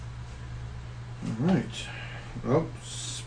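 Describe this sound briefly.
Foil trading-card pack being torn open and handled: a string of short, irregular crinkles and crackles from the wrapper, over a steady low electrical hum.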